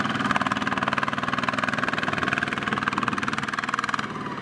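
Single-cylinder diesel engine of a Kubota ZT155 walking tractor running steadily under load, a rapid even chugging, as its wheels drag a loaded trailer through mud.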